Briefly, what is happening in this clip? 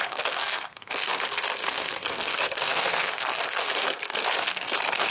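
Clear plastic packaging crinkling and rustling as a press-seal bag is opened and crochet hooks are worked out of their plastic sleeve.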